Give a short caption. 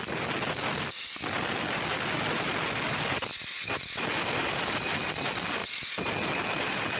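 Angle grinder's abrasive disc grinding leaf-spring steel.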